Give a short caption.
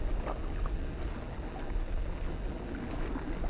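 Wind buffeting the microphone over sea water washing against the shore rocks: a steady low rumble with no distinct events.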